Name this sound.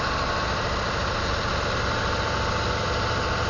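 truck engine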